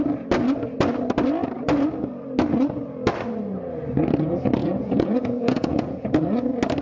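Nissan GT-R's twin-turbo V6 revved in quick blips over and over, its exhaust crackling and banging with many sharp pops on each lift-off.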